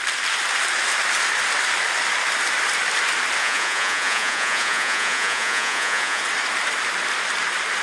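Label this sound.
applause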